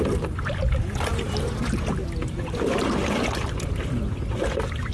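Water sloshing and splashing in the bottom of a wooden canoe as hands work among a catch of small fish, with a few sharp knocks. The loudest splash comes about three seconds in.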